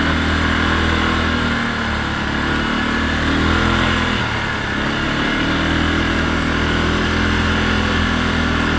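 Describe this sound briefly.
ATV (quad bike) engine running at speed over sand, heard from the quad that carries the camera.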